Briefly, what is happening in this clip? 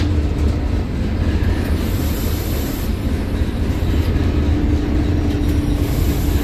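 Diesel train running, heard from inside the driver's cab: a steady low engine rumble with a hum that comes and goes. Several hisses of air sound over it, the last and loudest just before the sound fades out.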